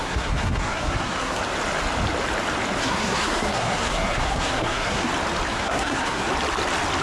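Rain-swollen stream rushing steadily, with a few low thumps about half a second to half a second in.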